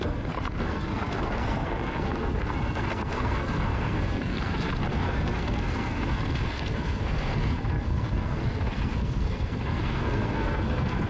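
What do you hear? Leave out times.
Wind buffeting the microphone over the steady rumble and rattle of a mountain bike's knobby tyres rolling fast down a gravel and dirt trail.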